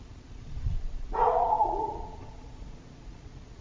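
A low thump about half a second in, then a short pitched, whine-like call that starts suddenly and fades out over about a second and a half.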